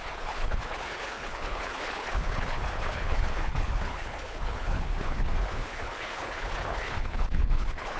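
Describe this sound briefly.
Fast river rapids rushing steadily.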